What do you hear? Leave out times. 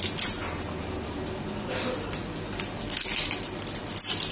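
Chef's knife cutting an onion on a wooden cutting board.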